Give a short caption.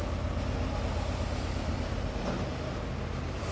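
Steady low engine rumble of slow-moving vehicles towing parade floats.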